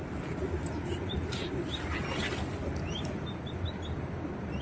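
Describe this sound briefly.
Small birds chirping: short high chirps scattered throughout, over a continuous high-pitched whine that pulses on and off, with a few sharp clicks.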